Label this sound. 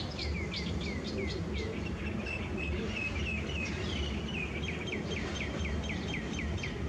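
bird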